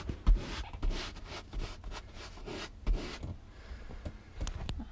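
Bristle wax brush scrubbing back and forth over chalk-painted upholstery fabric, rubbing in soft clear wax, about two strokes a second. The scrubbing stops about three and a half seconds in, followed by a few light knocks.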